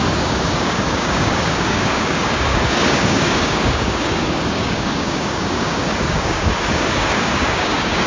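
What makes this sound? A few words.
ocean surf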